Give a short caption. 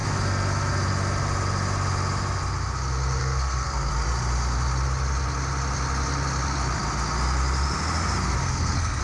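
Allis-Chalmers 8030 tractor's diesel engine running steadily while driving, loud and close, heard from beside its upright exhaust stack on the hood.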